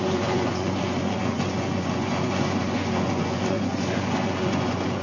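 Small shear-agglomeration detergent powder machine running steadily, a constant motor hum as it mixes the powder in a second agglomeration pass.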